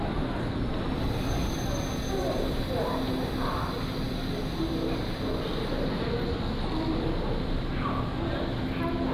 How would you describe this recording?
At the station platform, Station information broadcast, Station is very busy time